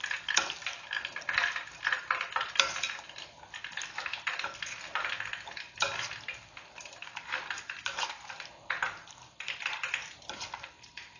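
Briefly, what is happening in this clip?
Spoon stirring thick, yoghurt-marinated chicken in a glass bowl.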